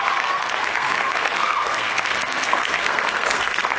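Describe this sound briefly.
Audience applauding steadily throughout.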